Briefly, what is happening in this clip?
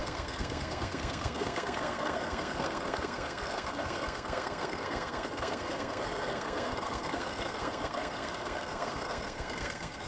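Small belt-driven cast-iron grist mill grinding shelled corn into meal, a steady rattling grind. The hit-and-miss gas engine that drives it by a flat belt runs underneath.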